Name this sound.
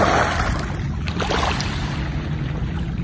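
waves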